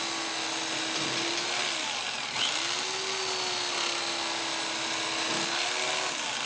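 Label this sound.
electric knife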